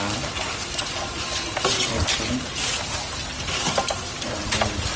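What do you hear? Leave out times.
Hand rummaging through leaves in a metal basin of seed crabs: leaves rustling, with scattered sharp clicks and scrapes.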